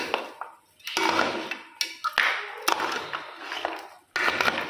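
A steel ladle stirring mango milkshake and ice cubes in an aluminium pot: the liquid sloshes while the ice and ladle clink against the metal, in strokes about once a second.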